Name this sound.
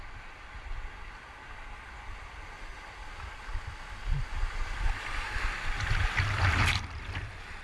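river rapids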